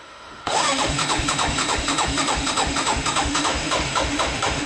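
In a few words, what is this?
ATV engine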